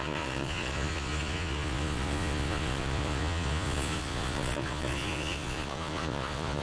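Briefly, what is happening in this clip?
Dump truck engines running as the tipper beds are raised and rock and dirt slide out, with scattered knocks of stones falling onto the pile. A reversing alarm beeps in several runs of evenly spaced beeps.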